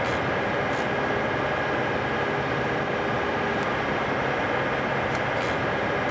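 Takeuchi TB290 mini excavator running steadily while its grading bucket smooths a slope of soil, a constant drone with a few faint ticks now and then.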